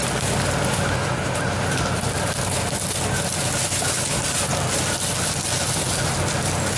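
Dry wood-chip mulch crackling and rustling as Weimaraner puppies scramble over it and push a ball through it, with a steady low hum underneath.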